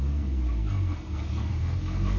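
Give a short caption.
A car driving through deep floodwater, heard from inside the cabin: a heavy, steady low rumble of the engine, with water rushing against the body and windscreen.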